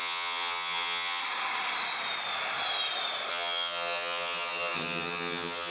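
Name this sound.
jet engine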